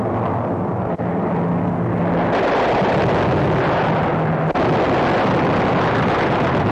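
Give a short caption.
A single-engine fighter's piston engine running loud in a dive, its pitch gliding up and down, with several abrupt cuts in the sound.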